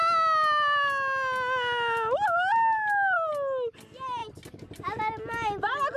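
A long drawn-out high-pitched vocal cry lasting about four seconds, slowly falling in pitch with a brief jump up in the middle, followed by a short quieter pause and then talking.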